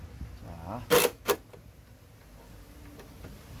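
Cordless drill-driver on the self-tapping screws that hold a steel reinforcement plate over a car's door-check mounting panel: two sharp clicks about a third of a second apart as the screws are checked for tightness.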